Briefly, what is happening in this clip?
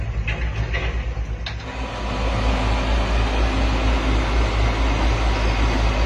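Hitachi excavator's diesel engine running steadily.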